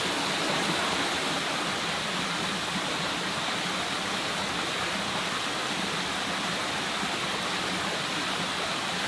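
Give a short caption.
Rocky forest stream running over small cascades: a steady rush of water.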